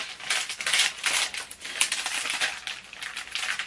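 Clear plastic packaging crinkling and rustling unevenly in a string of small crackles as a lanyard is handled and pushed back into it.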